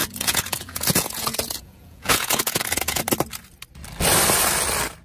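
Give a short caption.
A car tyre rolling over and crushing small objects.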